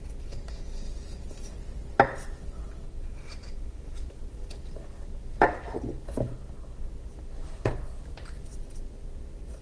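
Hand carving knife cutting into a basswood block, with light scraping cuts and four sharp snaps or clicks, two of them close together past the middle, over a low steady hum.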